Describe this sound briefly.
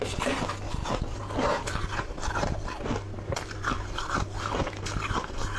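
Close-miked biting and chewing of granular white "buckwheat" ice, a dense, irregular run of small crackling crunches.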